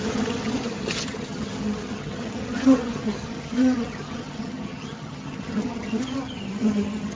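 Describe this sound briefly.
Honeybees buzzing around mason-jar honey supers: a continuous wavering hum of many bees, swelling briefly again and again as single bees fly close past.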